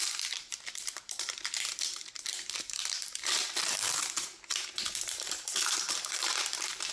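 A foil-lined Magic: The Gathering collector booster pack being torn open by hand, its wrapper crinkling and crackling in irregular bursts, loudest about three and a half and five and a half seconds in.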